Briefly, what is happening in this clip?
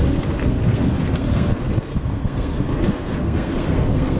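Wind buffeting the microphone of a handlebar-mounted action camera, with mountain bike tyres rolling over a dusty dirt track: a steady, loud rumble with scattered faint ticks.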